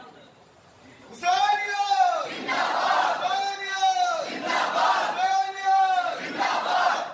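A crowd of men shouting a short phrase together, over and over, about once a second. It starts after a lull about one and a half seconds in.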